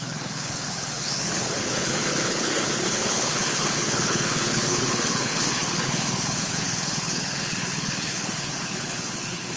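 A vehicle engine humming steadily over outdoor background noise, swelling a little in the middle and then fading as it passes.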